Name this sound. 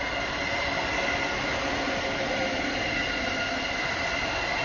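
train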